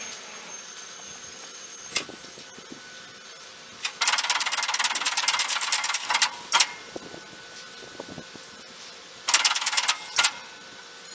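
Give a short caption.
Underfloor control gear of an Ichibata 3000 series electric train operating.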